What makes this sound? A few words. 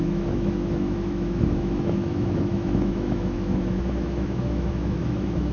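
singing bowl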